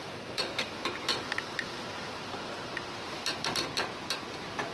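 Irregular sharp clicks and light taps from the frame and grille of a Polar Wind high-velocity floor fan being handled as it is taken apart. They come in two clusters, one about half a second in and another a little past three seconds.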